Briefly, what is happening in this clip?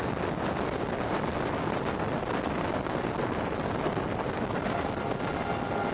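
Wind rushing over a microphone held out of a moving train's window, over the steady running noise of the train.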